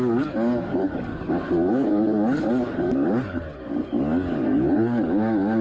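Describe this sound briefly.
Yamaha YZ85 two-stroke dirt-bike engine, heard close up on the bike, revving up and down constantly along a woods trail.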